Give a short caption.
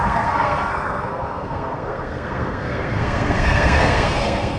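Ring road traffic.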